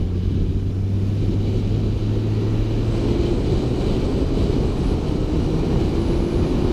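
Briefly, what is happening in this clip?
Wind rushing over a helmet-mounted camera at road speed, over the inline-four engine of a Honda CB600F Hornet motorcycle.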